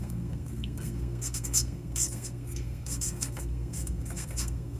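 Pen writing on a lined paper index card: quick, irregular scratching strokes over a steady low hum.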